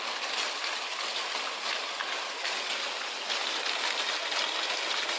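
Ground-level fountain jets spraying and water falling onto wet paving: a steady hiss with small splashes.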